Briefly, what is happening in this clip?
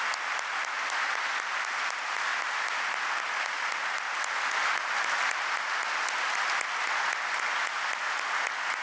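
Sustained audience applause, a dense even clatter of many hands, with sharper single claps close to the microphone standing out through most of it.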